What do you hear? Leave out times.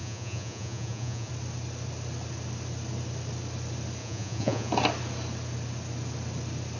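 A steady low machine hum, like a fan or motor, runs throughout.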